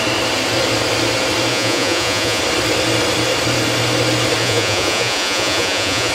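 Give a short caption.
Russell Hobbs electric hand mixer whisking egg whites and sugar in a glass bowl, beating them into meringue.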